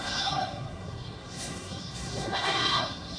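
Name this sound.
animal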